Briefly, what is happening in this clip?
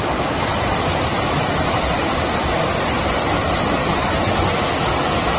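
Waterfall on a river: a steady, even rush of falling water.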